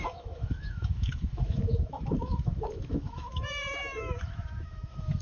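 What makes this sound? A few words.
cat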